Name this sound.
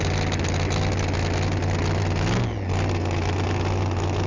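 race car engine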